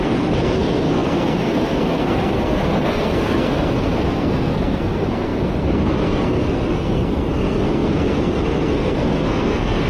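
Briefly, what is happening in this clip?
Rough ocean surf breaking against and washing over shoreline rocks, a steady rushing noise, with wind on the microphone.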